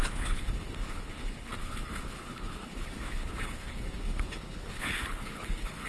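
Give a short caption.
Outdoor ambient noise with wind gusting on the microphone in irregular low rumbles, and a few light clicks.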